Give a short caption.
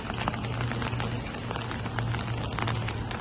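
Light rain pattering, a steady hiss scattered with many small irregular drop clicks, over a low steady hum.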